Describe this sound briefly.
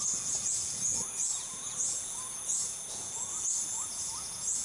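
Rainforest insects.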